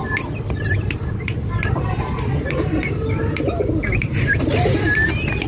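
Young aseel chickens calling: short high chirps and soft low clucking, over many sharp clicks.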